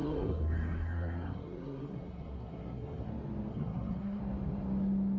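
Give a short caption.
Sports car engine heard from inside the cabin under track driving.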